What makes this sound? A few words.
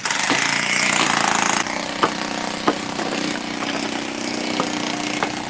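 demolition hammer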